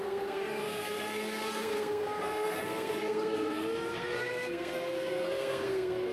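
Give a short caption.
A field of 600cc micro sprint cars racing, several high-revving motorcycle engines overlapping, their pitch rising and falling again and again as the cars go around the track.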